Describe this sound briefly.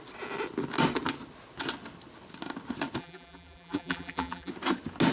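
Hard plastic parts of a Beyblade Destroyer Dome toy stadium, its clear dome and clip-on clamps, being handled and snapped together: several sharp clicks and knocks.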